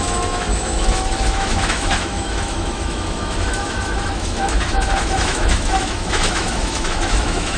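Cabin sound of a small shuttle bus driving: a steady low rumble, a faint whine that shifts in pitch with speed, and scattered rattles and knocks from the bodywork.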